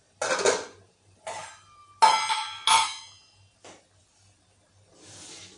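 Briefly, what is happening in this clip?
Kitchen dishes and utensils being handled: several separate clinks and clatters, some ringing briefly.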